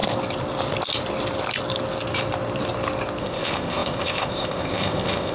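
Close-miked chewing of crispy fried chicken and french fries: scattered sharp crunches of fried breading, the loudest about a second in, with wet chewing between them. A faint steady hum runs underneath.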